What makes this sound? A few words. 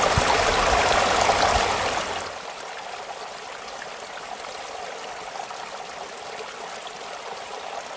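flowing water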